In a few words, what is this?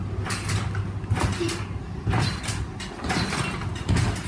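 trampoline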